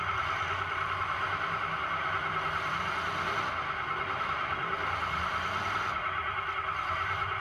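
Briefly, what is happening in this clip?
Demolition derby car's engine running under hard driving, heard from inside the stripped cabin.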